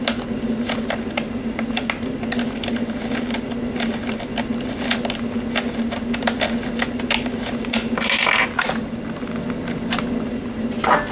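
Light scattered clicking and ticking of a screwdriver working the chain-tensioning screw of an Echo CS-353ES chainsaw as the saw chain is tightened on the bar. There is a louder clatter of metal about seven and a half seconds in and a single click near the end.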